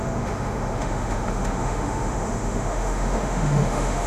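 Heavy diesel machinery running steadily: a tracked excavator loading dump trucks with soil, with a few faint knocks early on and a brief rise in engine pitch near the end.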